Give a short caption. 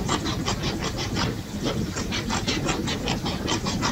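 Scissors cutting a long strip from a sheet of craft felt.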